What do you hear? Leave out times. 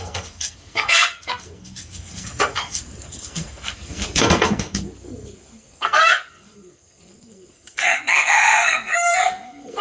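Chickens clucking.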